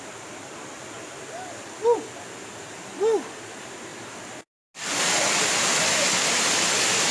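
Rushing water of a rocky stream, with three short rising-and-falling calls. About four and a half seconds in, the sound cuts briefly and switches to the louder, steady rush of a waterfall pouring into its pool.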